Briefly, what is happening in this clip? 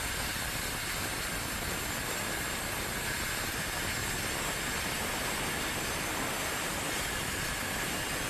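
Power tool running continuously against the tiled kitchen wall, tearing into the tile and masonry, with a loud, steady grinding noise.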